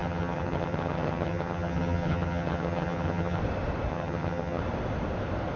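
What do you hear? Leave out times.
Steady highway traffic noise from cars and tractor-trailers passing, mixed with the rumble of a freight train running by behind the highway.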